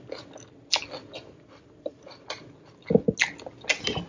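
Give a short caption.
A person biting into and chewing a KFC spicy Mexican fried-chicken burger: soft, scattered chewing clicks and crunches.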